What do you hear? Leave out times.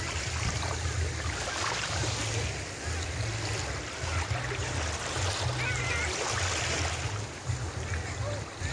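Small sea waves lapping and washing up a sandy shore.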